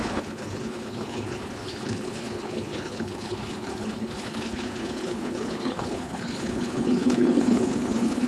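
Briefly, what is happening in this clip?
OO gauge model train running on the layout's track.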